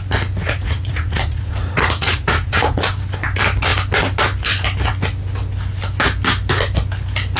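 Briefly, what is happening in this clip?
A deck of laminated oracle cards being shuffled by hand: a stream of irregular papery flicks and snaps, in clusters with short pauses, over a faint steady low hum.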